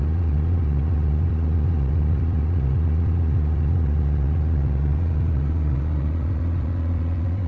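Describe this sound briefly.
Candy Smart front-loading washing machine in its spin cycle, set to 1400 rpm: a steady, loud motor and drum hum.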